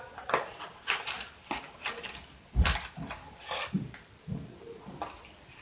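A run of irregular light clicks and knocks, with a heavier thump about two and a half seconds in.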